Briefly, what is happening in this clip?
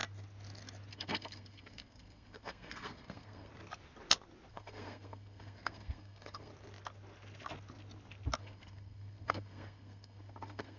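Caulking gun being worked as silicone sealant is run along a mould's edges: scattered light clicks and knocks from the trigger and handling, at irregular spacing, over a low steady hum.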